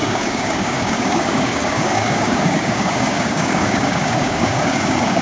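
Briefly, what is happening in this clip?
Shallow rocky stream running over stones, a steady rush and babble of water.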